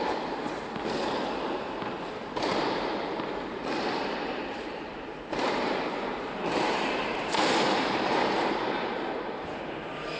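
Tennis ball struck hard by a racket, about six sharp hits spaced one to a second and a half apart, each ringing on with a long echo through a large indoor tennis hall.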